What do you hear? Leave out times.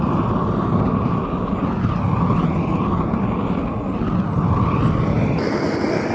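Propane roofing torch (Lincoln Electric Inferno) burning steadily, a loud even rush of flame noise, as it heat-shrinks a plastic boat cover.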